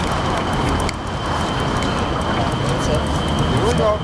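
City street noise: traffic rumble with people talking in the background, and a faint steady high whine throughout.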